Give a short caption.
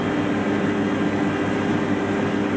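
Asphalt paver's diesel engine running steadily under working load: a loud, even drone with a constant hum.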